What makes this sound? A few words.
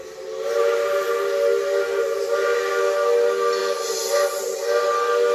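steam whistle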